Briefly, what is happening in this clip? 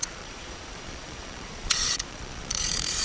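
Fishing reel being cranked to bring the line in.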